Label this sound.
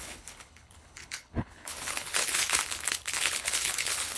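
plastic wrap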